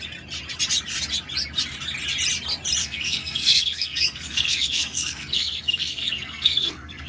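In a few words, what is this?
parrot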